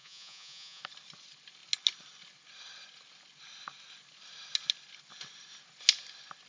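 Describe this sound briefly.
Mountain bike being ridden on a dirt trail: steady tyre and rolling hiss with frequent irregular clicks and knocks as the bike rattles over bumps.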